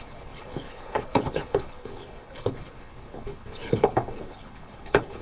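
Irregular metallic clicks and knocks of a Toyota 4Runner's hood prop rod being swung up and fitted into the raised hood one-handed, over a faint steady hum.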